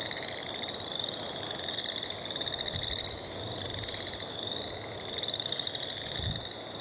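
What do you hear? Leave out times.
A dense chorus of frogs calling from a spring pond.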